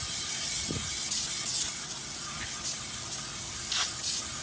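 Water spraying from a garden-hose trigger nozzle onto a wooden board and the wet pavement under it, rinsing the stripper and old stain off the wood: a steady hiss of spray.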